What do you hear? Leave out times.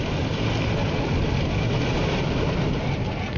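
A vehicle winch whining under load: two short pulls with the pitch rising.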